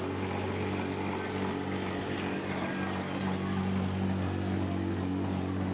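Demolition derby van engines running with a steady low drone, the pitch holding level throughout.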